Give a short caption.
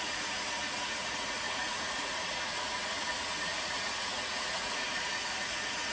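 Stanley STEL670 electric heat gun running steadily.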